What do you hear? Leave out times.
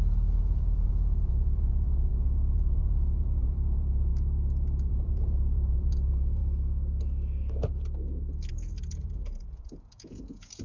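A car engine running with a steady low rumble, heard from inside the cabin.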